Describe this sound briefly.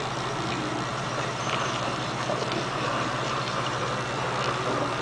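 Steady low electrical or mechanical hum with a constant hiss over it, and a few faint ticks.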